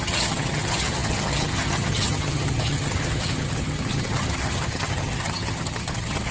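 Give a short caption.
Strong gusty wind ahead of a rainstorm, rushing through tree foliage with leaves rustling steadily, and a heavy low rumble of wind buffeting the phone's microphone.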